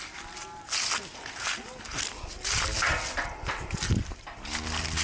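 Footsteps crunching over dry, leaf-littered ground, then a cow mooing: one long, low call that begins near the end.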